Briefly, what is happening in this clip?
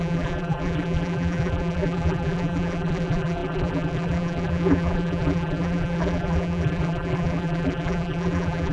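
Steady flight-deck noise of an Airbus A319 in descent: the even rush of air and air-conditioning around the cockpit.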